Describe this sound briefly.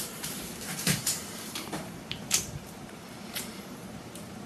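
Uncapping scratcher scraping and picking wax cappings off a honeycomb frame: scattered small scratchy clicks.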